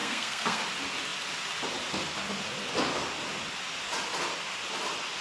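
HO-scale model train running along the track: a steady rushing noise with a few light clicks from the wheels and rail joints.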